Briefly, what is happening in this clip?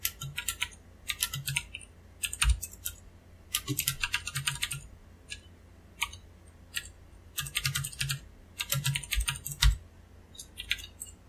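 Computer keyboard typing: quick runs of keystrokes in bursts with short pauses between them, with a few heavier thuds among the keys.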